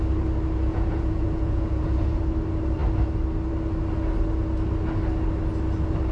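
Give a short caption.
Inside a KiHa 11 diesel railcar under way: the steady drone of its diesel engine and running gear, with a constant hum and low rumble, and a few sharp clicks from the wheels and rails.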